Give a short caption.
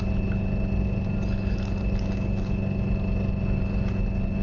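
A loud steady mechanical hum with several constant tones, its source unseen.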